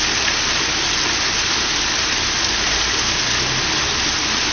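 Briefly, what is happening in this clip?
Water rushing steadily into a canal lock chamber as it fills, with a narrowboat's diesel engine idling low underneath.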